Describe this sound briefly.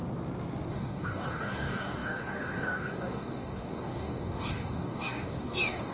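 American robin calling.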